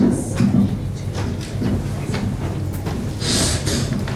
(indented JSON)
{
  "title": "Tallinn, Pikk, gallery",
  "date": "2011-04-17 20:50:00",
  "description": "concert at artspace, squeaking wooden floor, people coming in",
  "latitude": "59.44",
  "longitude": "24.75",
  "altitude": "29",
  "timezone": "Europe/Tallinn"
}